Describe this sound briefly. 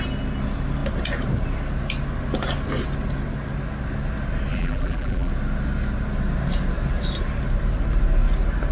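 Close-up eating sounds: chewing and mouth clicks of someone eating dhido and chicken curry by hand, with short clicks of fingers against the dish, over a steady low background hum.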